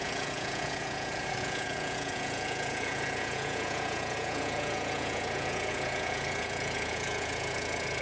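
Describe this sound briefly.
Kohler 25 HP gas engine of a Vactron vacuum excavator running steadily at idle, a continuous even drone with a fast regular pulse.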